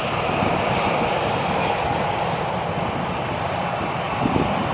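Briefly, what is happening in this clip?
Airbus A321 jet airliner on final approach, its twin turbofan engines giving a steady rushing jet roar at approach power. A few low bumps of wind on the microphone break through now and then.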